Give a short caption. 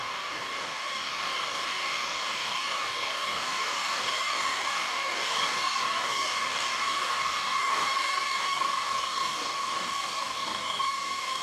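Jet engines of a taxiing B-52H Stratofortress, eight Pratt & Whitney TF33 turbofans, giving a loud, steady high whine with several tones.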